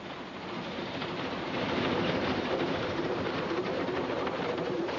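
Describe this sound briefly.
Narrow-gauge steam train passing close by, its locomotive and carriages rattling over the rails.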